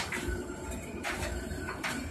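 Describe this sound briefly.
Aquarium air-stone bubble curtain running: a steady low hum under irregular sharp pops and clicks.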